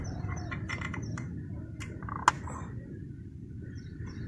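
A rubber balloon being stretched over a motorcycle silencer tip by hand: faint rubbing, squeaks and light clicks, with two sharp snaps of the rubber about two and two and a half seconds in.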